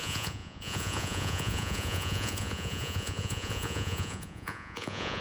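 Cordless drill running with its bit pressed sideways in a hole in a metal roof-rack crossbar, grinding the round hole into an oval; a steady whirr with a high whine, briefly easing about half a second in. The drill stops near the end, followed by a couple of sharp clicks.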